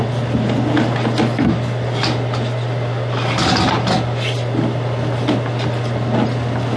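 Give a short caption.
Sewer inspection camera's push cable being reeled back out of a sewer line: irregular clicks and knocks from the cable and camera head over a steady low electrical hum.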